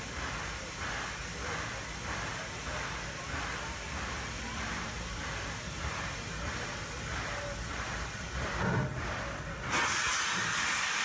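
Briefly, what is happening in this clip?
NSW 30 class 4-6-4 tank steam locomotive 3016 simmering at the platform with a regular pulsing beat.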